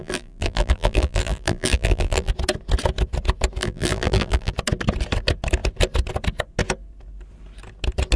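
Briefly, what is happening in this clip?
Fast, irregular clicking and tapping with a few brief pauses.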